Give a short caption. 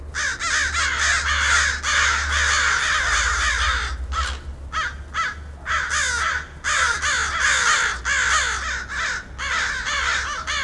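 Crows cawing.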